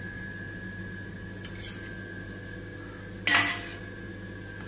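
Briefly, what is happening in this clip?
A metal utensil clinks against a steel cooking pot.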